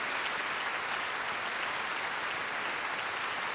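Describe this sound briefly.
Concert-hall audience applauding steadily.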